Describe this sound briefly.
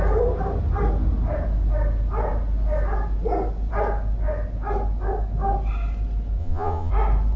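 Several dogs barking repeatedly in quick, irregular runs of short barks, over a steady low rumble.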